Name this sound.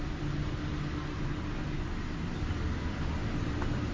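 ambient hum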